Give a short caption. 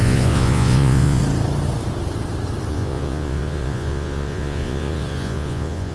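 Street traffic of motorbikes and cars, a steady low rumble.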